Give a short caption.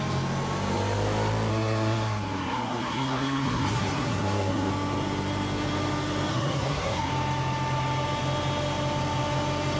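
Side-by-side UTV engine running under way on a gravel track, with tyre and road noise.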